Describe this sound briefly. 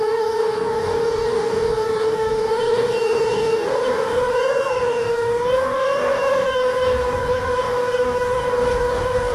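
Multirotor drone's motors and propellers giving a steady whine, its pitch rising briefly several times as the throttle changes in flight.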